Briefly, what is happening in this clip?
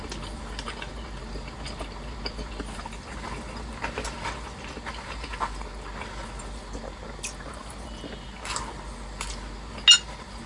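Close-miked eating by hand: wet chewing and lip-smacking, with squelches as fingers pick beef ribs out of a thick sauce. Scattered small clicks run through it, with a few sharper ones, over a steady low hum.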